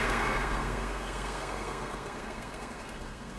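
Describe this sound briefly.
Steady low rumble of a moving car heard from inside its cabin. A large truck passes close by.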